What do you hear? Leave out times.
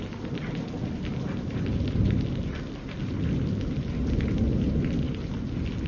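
Heavy rain falling steadily, with several rolls of thunder rumbling low beneath it.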